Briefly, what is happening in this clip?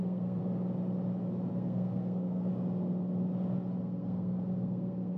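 Aircraft engine droning steadily, heard from inside the cabin: one strong low hum with overtones that holds unchanged throughout.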